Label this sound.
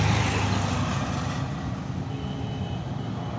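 vehicle noise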